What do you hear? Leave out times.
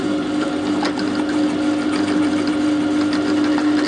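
Electric drill running at a steady speed with a step drill bit, cutting into a broken-off screw end in a brass meter terminal to get a starting mark on it.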